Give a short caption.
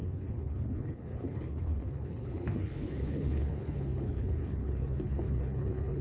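Steady low rumble of a car's engine and tyres, heard from inside the cabin while driving slowly on a street.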